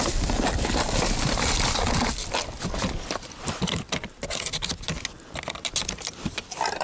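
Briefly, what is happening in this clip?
Plastic ice-fishing tackle box being handled and opened.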